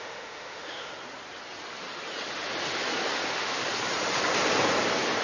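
Ocean surf, a steady rushing wash of waves that fades in from silence and grows louder.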